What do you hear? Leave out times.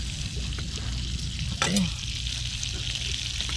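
Butter sizzling with a steady hiss as it melts in a frying pan over a portable gas stove.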